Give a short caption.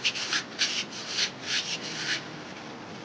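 Muslin waxing strip rubbed firmly over sugar wax on the underarm skin: a quick run of short, hissy rubbing strokes, after a few light clicks.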